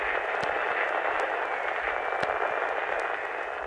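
Old-radio static: a steady, narrow-band hiss with scattered clicks and a faint whistle, slowly fading.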